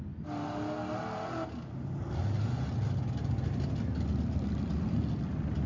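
Lifted mud-truck engines running with a loud, deep rumble through the second half. Before that comes a stretch of ATV engine noise with a steady pitched tone lasting about a second.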